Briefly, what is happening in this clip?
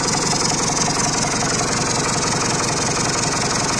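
Sonalika tractor's diesel engine idling with a steady, even pulse.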